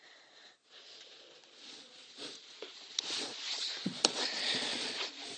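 Handling noise: a hand rubbing and moving a plastic Lego model right at the microphone, with a few sharp clicks. It grows louder about halfway through.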